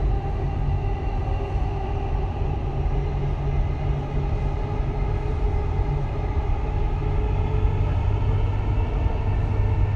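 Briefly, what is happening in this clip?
Dubai Metro train running through a tunnel, heard from inside the front car: a steady rumble of wheels on rails with a whine that drifts slightly up and down in pitch.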